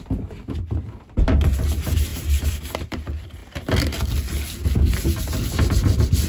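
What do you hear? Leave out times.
Hand-sanding plastic bathroom fittings with fine sandpaper on a sponge block: repeated scratchy rubbing strokes that scuff the surface to key it for paint.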